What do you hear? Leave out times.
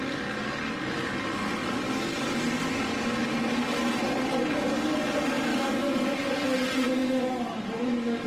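Several supermoto racing motorcycles revving hard and overlapping, engine pitch rising and falling as the riders accelerate, jump and shift gears.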